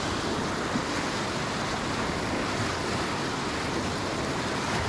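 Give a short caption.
River rapids, whitewater rushing steadily over rocks.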